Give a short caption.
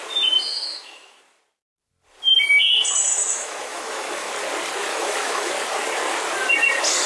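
Waterfall rushing steadily.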